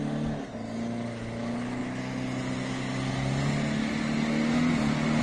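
Off-road 4x4's engine labouring under load as it pushes through deep mud. The revs drop about half a second in, then slowly climb again, and a rising hiss builds in the second half.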